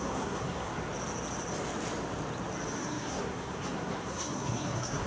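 Cricket chirping in short high-pitched trills, about one every one and a half seconds, over a faint steady background hiss.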